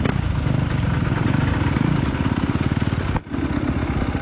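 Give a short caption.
Trail motorcycle engine running loud and steady, with the revs rising and falling as it rides a muddy off-road trail.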